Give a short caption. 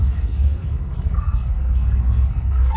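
Outdoor bird calls.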